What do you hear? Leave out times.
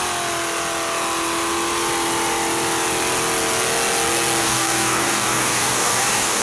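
A mud-bogging truck's engine held at high revs as its tyres spin in deep mud.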